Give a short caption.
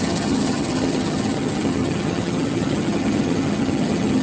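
Small two-deck vibro grader running: a steady motor hum with a continuous fine rattle from the vibrating screen decks.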